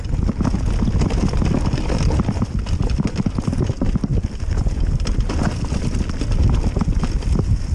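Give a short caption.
Mountain bike descending a downhill trail: wind rushing over the microphone, with a constant jumble of knocks and rattles from the bike over rough ground.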